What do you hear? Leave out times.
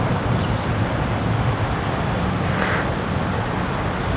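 Late-summer evening chorus of crickets and other insects, a dense steady trilling over a low steady hum.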